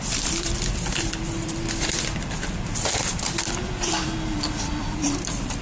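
Hands rustling and handling paper and small items on a wooden tabletop, with scattered taps and crinkles. A faint held hum-like tone sounds twice in the background, the second one dropping in pitch.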